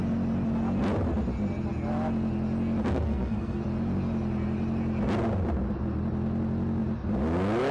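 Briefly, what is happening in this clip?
Honda CB650's inline-four engine running through a freshly fitted Villain R11 aftermarket muffler for a sound test.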